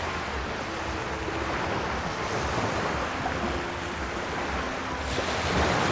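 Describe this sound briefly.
Small waves washing onto a sandy shore, swelling and receding in repeated surges, with wind on the microphone.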